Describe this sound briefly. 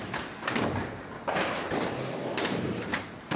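Skateboards on plywood ramps: wheels rolling, with repeated irregular thuds and clacks as boards hit and land on the wood.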